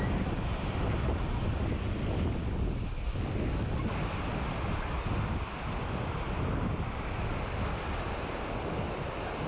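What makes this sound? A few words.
waves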